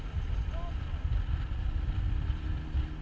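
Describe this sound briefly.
Yamaha DT 200 two-stroke single-cylinder dirt bike engine running under throttle while riding.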